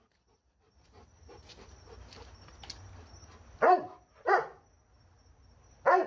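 Doberman barking: two loud barks about half a second apart past the middle, and a third about a second and a half later, each falling in pitch. Before them comes a couple of seconds of low scuffling noise.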